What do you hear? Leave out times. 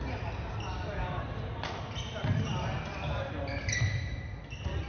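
Indoor badminton doubles play: sharp racket hits on the shuttlecock at irregular intervals and short squeaks of shoes on the wooden court floor, over a background of voices in a large, echoing hall.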